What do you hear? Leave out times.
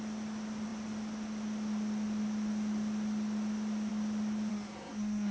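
A steady, pure low hum with a faint high whine above it.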